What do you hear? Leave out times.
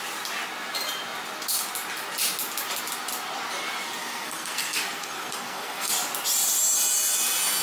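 Small screwdriver driving screws into a plastic toy robot's body: scattered light clicks and ticks of plastic.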